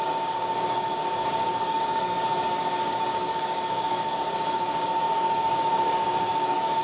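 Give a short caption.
Small CNC milling machine thread-milling a four-start worm gear under a jet of coolant: the spindle runs with a steady whine over the cutting noise.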